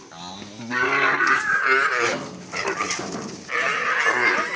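Young zebu-type cattle bawling loudly in two long, wavering calls, one about half a second in and another near the end: the distress calls of calves being roped and thrown.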